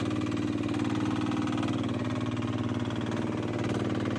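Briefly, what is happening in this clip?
Small fishing boat's engine running steadily.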